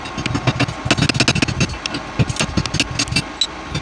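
Slag hammer chipping slag off a freshly laid stick (MMA) weld bead on steel. Quick, irregular metal-on-metal taps, densest in the first half, with a few more near the end.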